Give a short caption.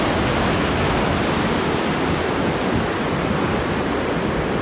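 Steady rushing wash of breaking ocean surf mixed with wind.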